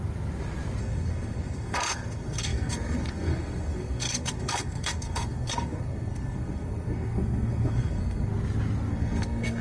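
Scattered sharp clicks and taps from hand-tool work on a tie rod being turned to adjust the wheel's toe, over a steady low hum. The loudest click comes about one and a half seconds in, a quick cluster follows in the middle, and a few more come near the end.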